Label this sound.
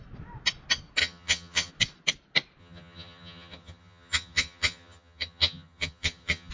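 hammer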